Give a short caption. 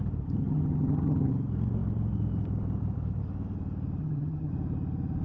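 Cruiser motorcycle engine heard from the rider's seat while riding.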